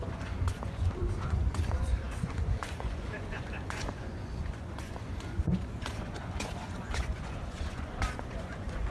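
Footsteps walking along a marina dock, about two a second, over low rumble on the phone's microphone. A single sharper knock comes about five and a half seconds in.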